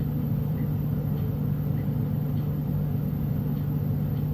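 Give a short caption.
Glass lampworking torch burning with a steady low hum and rush.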